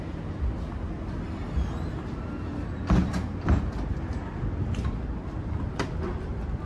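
Street ambience with a steady low traffic rumble, broken by sharp knocks or bangs: the loudest about three seconds in, a second just after, and a smaller one about six seconds in.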